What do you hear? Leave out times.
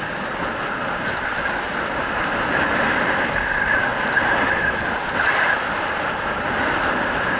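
Kiteboard riding through choppy surf: water rushing and spraying past the board, with wind buffeting a helmet-mounted camera.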